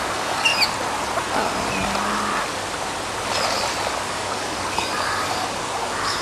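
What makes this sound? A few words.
birds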